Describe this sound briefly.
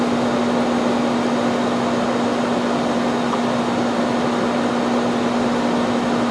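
Steady machinery hum holding one constant low tone, unchanging in level.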